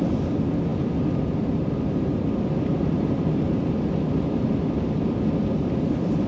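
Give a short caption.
Airliner cabin noise from an Airbus A320's IAE V2500 turbofan engines during the initial climb after takeoff: a steady deep rushing sound with faint humming tones, unchanging throughout.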